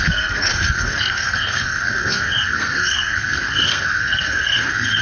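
Night insect chorus: a steady shrill drone with crickets chirping in a regular rhythm, about two chirps a second.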